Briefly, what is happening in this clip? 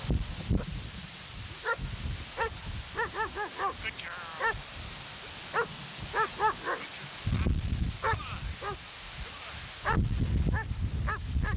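A puppy yipping in short, high-pitched barks, in quick runs of two to four at a time, over bursts of low rumble on the microphone.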